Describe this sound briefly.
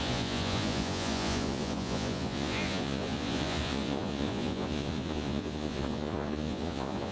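Floodwater pouring steadily over a reservoir weir, a loud, even rush, with wind blowing on the microphone.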